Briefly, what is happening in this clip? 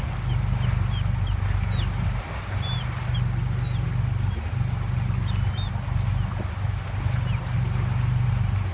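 A boat's engine running with a steady low rumble.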